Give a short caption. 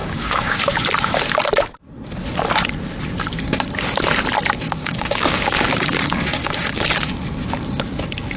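Hands squeezing and crumbling clumps of wet red dirt, crumbs crunching and dropping into shallow water with sloshing and splashing.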